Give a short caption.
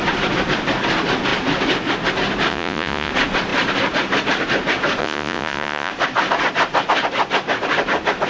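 Double-headed steam locomotives 3016 and 3642 working hard up a steep grade, heard from a carriage window: rapid exhaust beats over the rumble and clatter of the train's wheels on the rails.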